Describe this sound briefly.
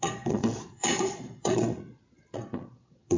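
Irregular clinks, taps and scrapes of a metal spoon against a stainless steel wok as cooked tilapia in coconut milk is stirred and spooned.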